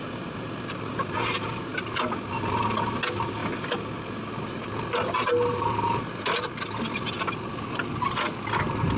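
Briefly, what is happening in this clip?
JCB 3DX backhoe loader's diesel engine running steadily while its backhoe bucket digs into soil and stones, with repeated sharp knocks and scrapes of the bucket and arm scattered throughout.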